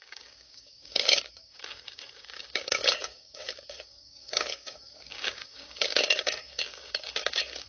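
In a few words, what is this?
handling noise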